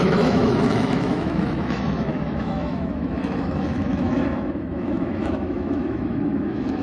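Jet aircraft flying past overhead: a loud engine noise, strongest at the start, that slowly fades away over the following seconds.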